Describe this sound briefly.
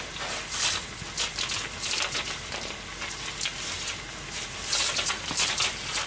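Vegetable soup boiling hard in an aluminium yukihira pan on a gas stove: irregular bubbling and popping over a steady hiss.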